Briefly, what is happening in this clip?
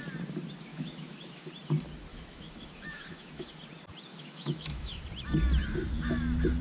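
A crow cawing over and over in short runs of arched calls.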